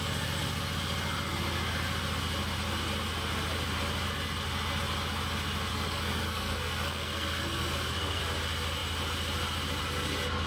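Sawmill band saw and its drive running with a loud, steady mechanical drone.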